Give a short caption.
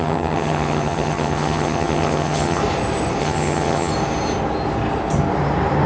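City bus heard from inside.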